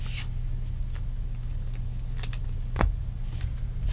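Light clicks and taps of trading cards and plastic card sleeves being handled, the sharpest a little after two and a half seconds in, over a steady low hum.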